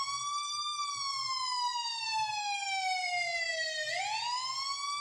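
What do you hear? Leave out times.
Siren running through three patterns.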